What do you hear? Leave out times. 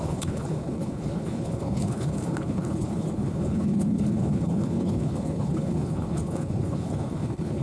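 Two cats eating wet food from plastic dishes.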